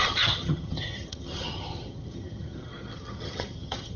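A few brief rubbing and handling noises in the first second, then quiet, steady room tone.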